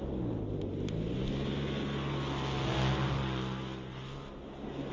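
Polaris RZR side-by-side's engine held at high revs while it spins donuts in deep snow, over a wide hiss of churned snow. The revs climb about half a second in and then hold steady.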